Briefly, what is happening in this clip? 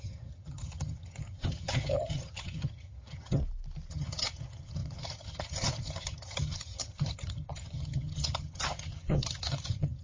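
Samoyed dog biting and chewing raw cabbage leaves close to the microphone: rapid, irregular wet crunches and snaps of the crisp leaves.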